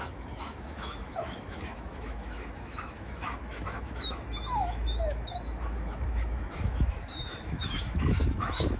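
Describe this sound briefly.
German shepherd dogs playing.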